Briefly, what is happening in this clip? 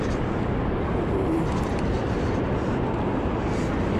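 Steady rushing noise of water pouring through the dam's open spillway, heard over the churned tailwater.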